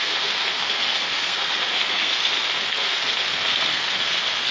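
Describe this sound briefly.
Heavy rain falling steadily, a dense even hiss of a downpour.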